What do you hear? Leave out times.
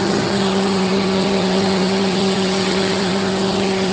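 Pressure washer running steadily: a constant motor-and-pump hum under the hiss of the water jet blasting caked mud off a car's bodywork.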